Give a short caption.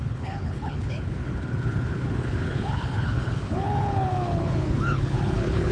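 Street traffic heard from a moving cyclo.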